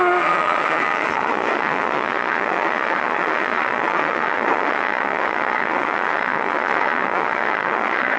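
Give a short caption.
A Great Western Railway Hitachi 800-series Intercity Express Train approaching and passing at speed.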